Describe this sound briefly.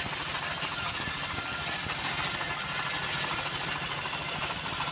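Homemade band saw's engine running steadily.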